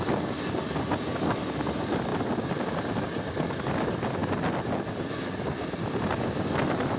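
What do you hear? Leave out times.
Wind rushing over the microphone of a Yezdi Adventure motorcycle cruising steadily, with the bike's single-cylinder engine running underneath. The sound is a loud, even rush with no change in pace.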